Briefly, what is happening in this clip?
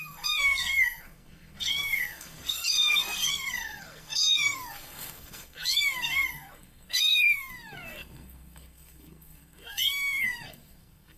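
Several 20-day-old kittens mewing.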